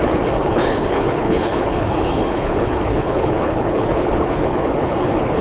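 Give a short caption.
Moving train heard from a carriage window.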